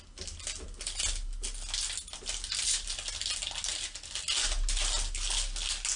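Foil trading-card pack wrapper crinkling and tearing as it is ripped open by hand, with the loudest rip about four and a half seconds in.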